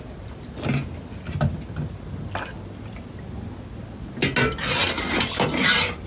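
Kitchenware being handled: a few separate knocks and clinks, then a busier stretch of clatter and scraping about two-thirds of the way through.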